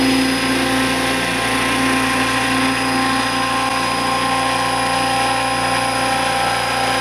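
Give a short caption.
Radio-controlled Bell 206 JetRanger scale model helicopter spooling up on the ground.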